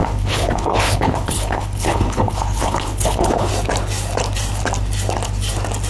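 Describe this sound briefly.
Dog licking sticky honey off a wooden cutting board.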